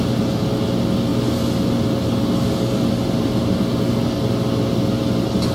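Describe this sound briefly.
A steady low hum with a few faint taps.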